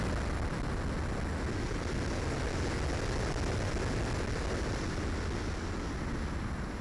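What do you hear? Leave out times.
Wind rushing over an onboard camera on a Plasma 2 electric hotliner glider, loud throughout.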